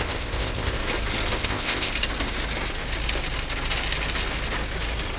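Rain pattering steadily on a car's roof and windshield, heard from inside the car.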